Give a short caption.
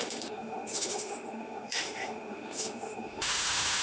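Liquid seasonings poured into a stainless steel saucepan.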